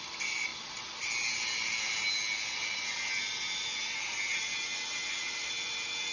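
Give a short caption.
Angle grinder with a thin cut-off disc cutting through the ends of steel wheel studs on a truck's rear hub, over the steady hum of a shop vac held at the cut to catch the sparks.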